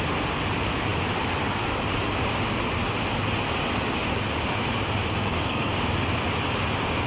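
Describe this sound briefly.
Heavy rain pouring onto a street, a steady hiss, with motorbikes and cars passing through standing water and low engine hums rising and fading now and then.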